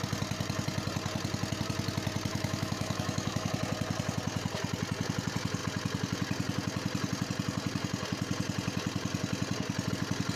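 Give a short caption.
Freshly rebuilt Kohler K91 single-cylinder air-cooled engine running steadily, its exhaust firing in an even, rapid beat.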